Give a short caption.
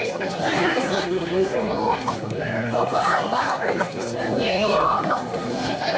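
A group of people chattering at once in a room, several voices overlapping with no single voice standing out.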